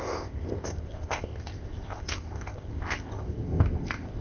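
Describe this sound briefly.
Close-miked eating of chicken curry with rice: biting and chewing, a dense run of quick wet mouth clicks and smacks. Fingers squelch as they mix rice into the curry on the plate.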